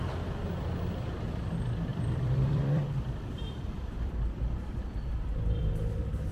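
Street traffic: motor vehicle engines running and passing close by, a low engine rumble that swells and is loudest a little before three seconds in.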